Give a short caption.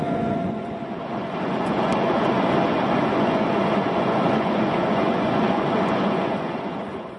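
Airliner cabin noise in flight, heard at a window seat over the wing: a steady roar of engines and airflow with a thin, steady whine.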